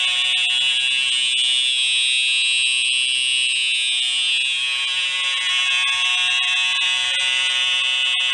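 Fire alarm horn on a Simplex 4004 system sounding continuously: one steady, unbroken high-pitched tone with no pauses.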